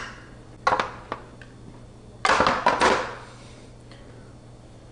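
Metal tongs and a beer can knocking and scraping as a smoked whole chicken is pulled off its can. There is a sharp knock at the start and another about a second in, then a louder clatter of several knocks about two and a half to three seconds in.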